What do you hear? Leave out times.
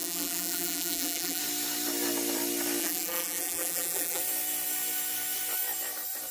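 Cordless DeWalt 20V drill spinning a foam buffing pad, the pad rubbing polishing compound over a plastic lightbar dome.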